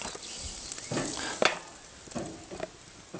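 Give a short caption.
Pepper pieces being laid by hand on a charcoal barbecue's wire grate: scattered light taps and clicks over a faint sizzle.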